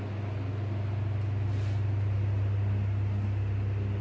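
Steady low hum of room equipment, with a marker scratching briefly on a whiteboard about two seconds in.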